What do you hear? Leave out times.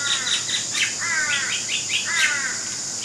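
Birds calling: short chirping notes scattered throughout.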